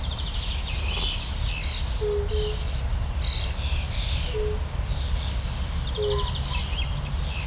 it's remarkable colder today, and also the frequency of the toad's call is lower and they call less frequent. But frogs seem to be more active
(Sony PCM D50, DPA4060)